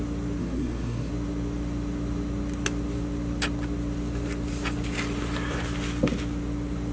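A steady low hum, with a few faint light clicks and taps about three to six seconds in.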